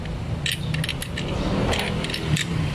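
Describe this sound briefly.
Irregular metal clicks and clinks of a socket wrench turning the centre nut on a grass cutter's trimmer head, over a steady low hum.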